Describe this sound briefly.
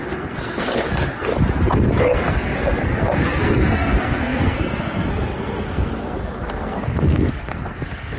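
Wind buffeting the microphone in gusts over the steady rush of a partly frozen, slush-covered river, with a few knocks from the phone being handled.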